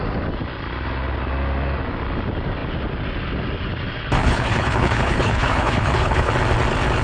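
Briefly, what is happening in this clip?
Microlight trike engine running.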